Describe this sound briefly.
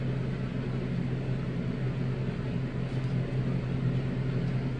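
Steady low hum of a fan or small motor, with a few faint ticks.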